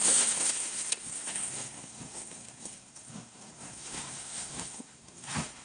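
Dry corn stalks and leaves rustling and crackling, loudest in the first second and then fading, with one short rustle about five and a half seconds in.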